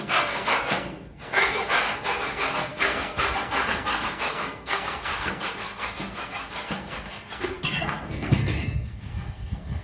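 Quick run of rasping, rubbing strokes from hand work on plastic drain-pipe fittings. The strokes are loudest through the first half, break off briefly about a second in, and go on softer and lower-pitched after the middle.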